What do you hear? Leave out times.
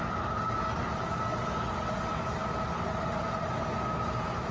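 MTR M-Train metro car running at speed through a tunnel, heard from inside the passenger car: a steady rumble of wheels on track with a faint steady whine over it.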